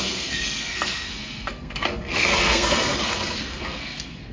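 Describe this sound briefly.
Cordless drill with a long hex nut-driver extension backing hex-head self-tapping screws out of layered sheet steel. After a few handling clicks it runs in about three bursts, its whine sliding up and down in pitch.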